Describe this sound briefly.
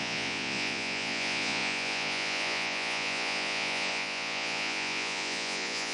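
Diesel-powered maize thresher running, a steady, dense mechanical noise.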